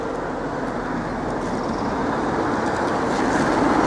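A road vehicle driving nearby, its tyre and engine noise swelling steadily as it approaches.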